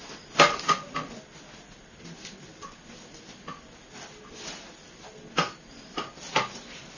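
A few faint clicks and knocks, then a plastic packaging bag crinkling near the end as a hand grabs it in the cardboard box.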